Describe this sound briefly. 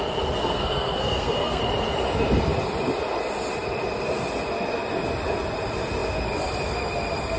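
Washington Metro subway train running along the platform: a steady rail rumble with high, sustained wheel-squeal tones.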